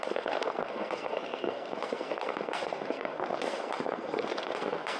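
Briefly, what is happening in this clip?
New Year's fireworks and firecrackers going off all around in a continuous barrage of bangs and crackling.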